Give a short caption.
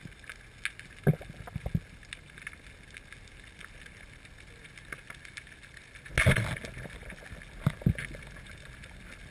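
Underwater noise heard through a camera housing.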